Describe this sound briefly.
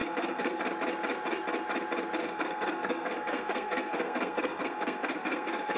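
Indexable face mill cutting iron on a milling machine: a steady, fast, even pulsing as the inserts cut, over a steady high hum.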